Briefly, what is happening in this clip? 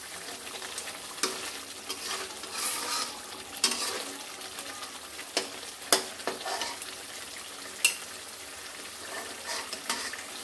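Hilsa fish pieces and spice paste sizzling in oil in a metal wok. A metal spatula scrapes the pan and knocks against it in frequent sharp clicks as the briefly sautéed fish is lifted out.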